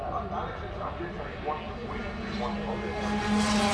british motorcycle grand prix 2006 ... 125 warm up ... one point stereo mic to mini disk ... commentary ...
East Midlands, England, United Kingdom, 2 July 2006